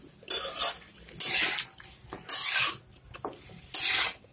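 A metal spatula stirring chicken pieces in a dry, hot kadhai, with no oil in the pan. Four strokes, about one a second, each bringing a short burst of hiss and scrape from the pan that quickly fades.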